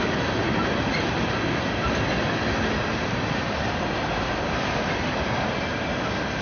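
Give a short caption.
Freight train cars (boxcars, centerbeam flatcars, tank car and covered hoppers) rolling steadily past on the rails, with wheels clicking over the rail joints and a faint high wheel squeal.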